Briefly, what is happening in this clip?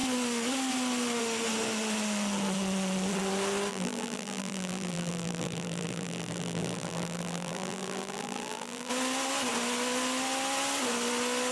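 Onboard sound of the Toyota TS040 Hybrid LMP1's 3.7-litre V8 at racing speed, over a steady rush of wind and road noise. The engine note holds steady.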